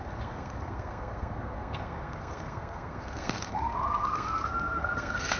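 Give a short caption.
A steady low background rumble with a few faint footfalls on dry leaves.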